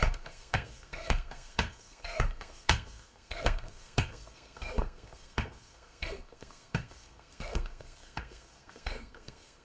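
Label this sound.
air pump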